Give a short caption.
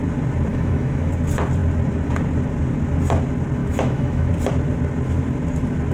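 Kitchen knife chopping potatoes into chunks on a plastic cutting board: about six separate knocks of the blade against the board, irregularly spaced.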